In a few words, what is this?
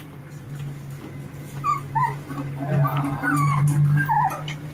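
puppy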